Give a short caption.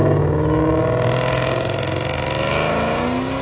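A car accelerating away.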